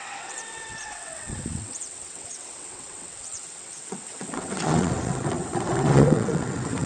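A boat engine on a wooden river longboat starts up about four and a half seconds in and runs steadily, getting louder as the boat gets under way. Before it there are only faint high chirps and a couple of soft knocks.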